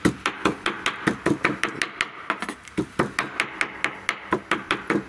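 Large kitchen knife chopping raw bear backstrap on a wooden cutting board, a steady run of quick knocks about five a second: the meat being minced into burger by hand.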